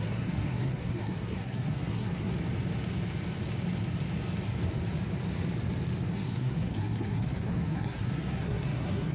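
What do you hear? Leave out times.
Steady low rumble of a car's engine and tyres heard inside the cabin while driving on a rain-wet road, with a fainter hiss of wet tyres and rain over it.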